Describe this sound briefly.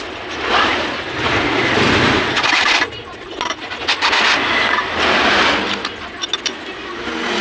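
Metal clanks, knocks and scraping as a cast-iron meat grinder body is set and clamped in a lathe's four-jaw chuck with a chuck key, in irregular bursts over a noisy workshop background.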